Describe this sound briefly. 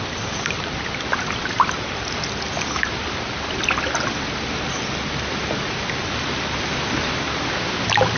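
Kayak paddle dipping into slow river water, splashing and dripping off the blades in short runs of strokes, with quieter gliding stretches between them.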